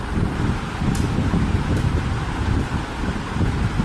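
Moving air buffeting the microphone: a low, uneven rumble, with a faint small click about a second in.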